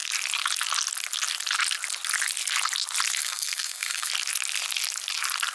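Dense, irregular crackling: many small sharp clicks and crackles over a thin hiss, with nothing deep in it.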